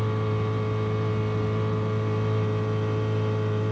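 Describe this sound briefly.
A sailboat's inboard engine running at a constant speed while motoring: a steady, unchanging low drone.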